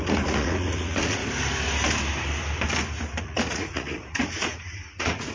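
Footsteps going up wooden stairs: a series of irregular knocks, roughly one every half second, over a low hum that fades out about halfway through.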